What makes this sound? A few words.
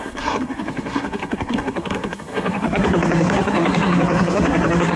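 helicopter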